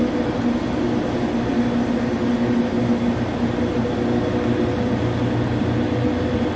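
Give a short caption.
Steady machine-shop background hum: machinery running with a constant low drone and a couple of held tones.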